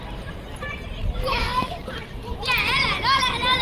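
Children shouting and calling to one another while they play, with a short high call about one and a half seconds in and a run of high, rising and falling calls in the second half.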